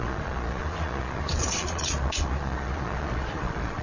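Cotton fabric rustling as it is handled and folded, with a short cluster of crisp rustles about one and a half seconds in.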